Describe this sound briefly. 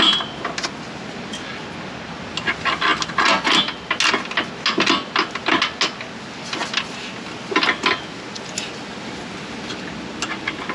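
Irregular small clicks and knocks, some in quick runs, as hands handle hitch parts and fasteners up under the rear of a car, over a steady background hiss.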